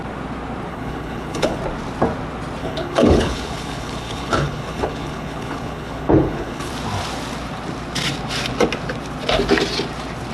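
Handling noises as a sanding belt is worked on an expandable rubber drum of a stopped lapidary polishing machine: two sharp knocks, about three and six seconds in, and crinkly rustling of a plastic poncho near the end.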